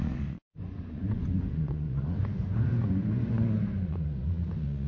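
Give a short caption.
Dirt bike engines running.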